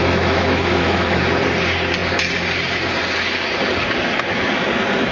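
Skateboard wheels rolling on asphalt, with two sharp clacks of the board about two and four seconds in, the second the louder, around the board grinding along a low flat metal rail.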